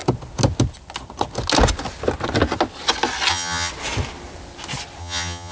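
Plastic side trim panel on a 5th-gen Toyota 4Runner's centre dash being pried off with a plastic trim removal tool: a series of sharp clicks and snaps as its press-in clips let go, the loudest about two seconds in.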